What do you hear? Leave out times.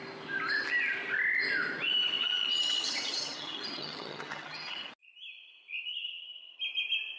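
Birds chirping and calling, many short overlapping chirps over a faint hiss.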